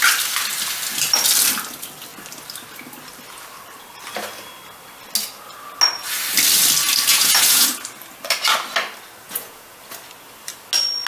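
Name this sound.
water tap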